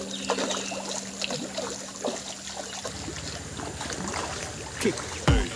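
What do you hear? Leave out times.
Many fish splashing and smacking at the pond surface as they snap up scattered feed, a rapid irregular patter of small splashes.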